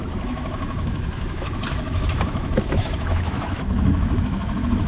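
Steady wind rumble on the microphone and open-water noise around a fishing kayak, with a few light knocks of gear being handled.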